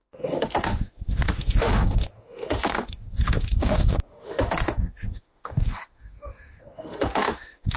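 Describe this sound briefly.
Skateboard rolling on a plywood quarter pipe, with the board's wheels and deck slapping and clattering against the ramp on repeated blunt kickflip attempts. Several short spells of rolling and hits, each starting and stopping abruptly.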